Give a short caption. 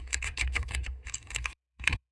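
Typing on a computer keyboard.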